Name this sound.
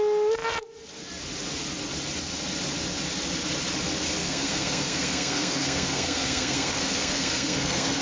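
steam locomotive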